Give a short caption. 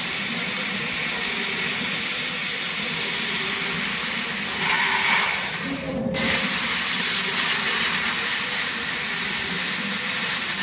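Laser tube-cutting machine's assist gas hissing steadily from the cutting head's nozzle as it cuts a rotating metal tube.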